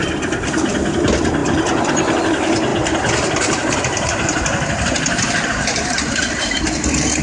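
5-inch gauge ride-on miniature steam locomotive running with riders aboard, a rapid, rhythmic clatter.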